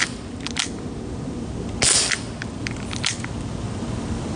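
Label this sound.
air pistol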